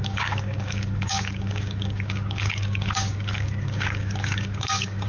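Raw chicken pieces squelching as they are squeezed and mixed by hand with spice powders and ginger-garlic paste in a bowl: irregular short wet clicks and squishes, a few louder than the rest, over a steady low hum.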